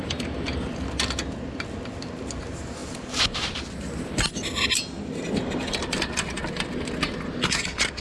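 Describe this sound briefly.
Metal tools scraping and rubbing as a cylinder head bolt is slowly turned loose with a socket and extension.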